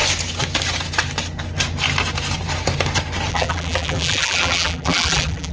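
MRE entrée's paperboard carton being opened and the foil retort pouch slid out of it: cardboard scraping, tearing and rustling in short bursts, the loudest between about four and five seconds in.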